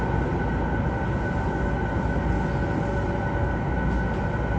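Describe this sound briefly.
Steady mechanical hum with a constant high whine over it, unchanging throughout.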